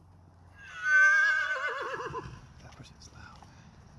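A horse whinnying once, about a second in: a loud, high call that falls in pitch and quavers as it dies away, lasting about a second and a half.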